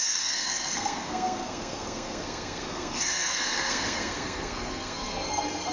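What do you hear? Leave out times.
Commuter train in an underground station.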